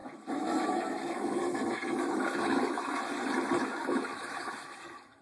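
Toilet flushing: a loud rush of water swirling down the bowl, starting about half a second in and fading near the end.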